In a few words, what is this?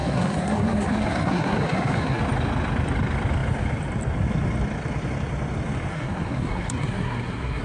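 bus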